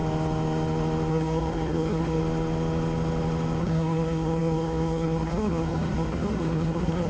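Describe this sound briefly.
Kawasaki ZX-6R sport bike's inline-four engine running at a steady, held pitch.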